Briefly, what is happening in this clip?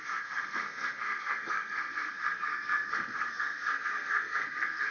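Roco H0-scale BR 85 model steam locomotive's sound decoder playing fast, steady steam chuffing through its small speaker as it pulls coaches, with the model's wheels clattering over the track.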